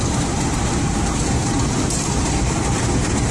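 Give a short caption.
CC201 diesel-electric locomotive's engine running as the locomotive rolls slowly past, a steady low rumble growing a little louder.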